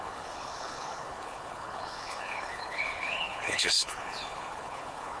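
Distant motorway traffic heard as a constant, steady drone, with a few faint bird calls about one and a half to two and a half seconds in.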